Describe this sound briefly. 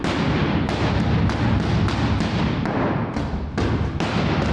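Boxing gloves smacking into focus mitts in quick combinations of several punches, with short pauses between runs. Each hit is sharp and echoes briefly in the gym.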